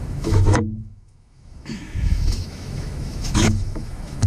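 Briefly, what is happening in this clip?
Socket on a long extension being worked on a bolt: metal rubbing and scraping.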